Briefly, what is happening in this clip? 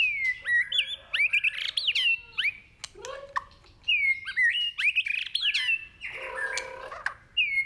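White-rumped shama singing loud, varied whistled phrases with swooping notes and sharp clicking notes.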